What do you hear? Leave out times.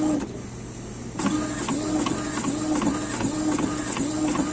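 Epson XP-255 inkjet printer printing a page.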